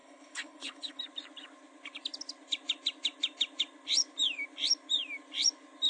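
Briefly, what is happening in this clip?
Long-tailed shrike singing.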